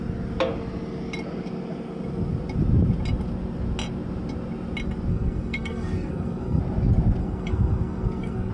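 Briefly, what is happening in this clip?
Scattered metal clanks and clinks as hands and boots work along the steel ladder and leads of a pile-driving rig's hammer.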